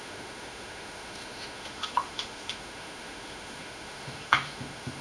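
Small plastic clicks and taps of a child's paintbrush against a plastic water cup as it is rinsed. A few faint clicks come about two seconds in, then a louder tap and a run of taps near the end.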